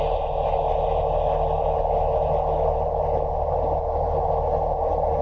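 Piper Archer's four-cylinder engine at full takeoff power, heard through the headset intercom as a steady, narrow-band hiss over a low, even hum.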